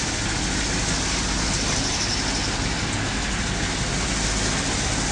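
Steady loud engine drone with a rushing hiss of wind and water over it, heard on board a motoring boat.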